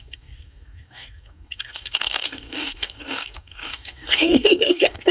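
Crunching and chewing of a crisp pani puri shell, filled with spiced water and eaten whole. The crunch is loudest about two seconds in. Near the end a muffled voice sounds through the full mouth.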